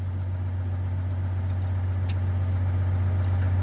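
Heavy truck engine sound: a steady low drone that grows slightly louder, with a faint click about two seconds in.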